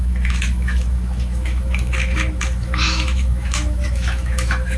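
Light clicks and rustles of small hands handling a plastic surprise egg, with jelly beans clicking against its plastic half, over a steady low hum.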